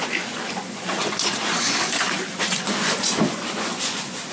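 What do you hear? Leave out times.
Handling and eating a foil-wrapped burrito: scattered crinkles and rustles of the foil.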